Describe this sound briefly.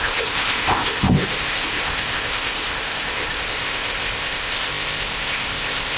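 A pan of chicken chop suey (noodles, chicken and bok choy) faintly sizzling on a gas hob.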